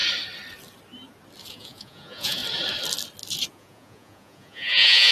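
Breathy, hissing vocal noises from a person close to the microphone, three bursts of about a second each, the last and loudest just before speech resumes.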